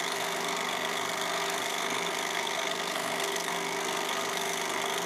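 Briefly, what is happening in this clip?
Film projector running steadily: a constant mechanical whir and hum with a fast, even flutter from the film-advance mechanism.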